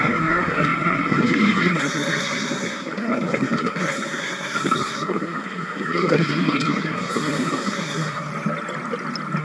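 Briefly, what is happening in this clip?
Scuba diver breathing through a regulator underwater.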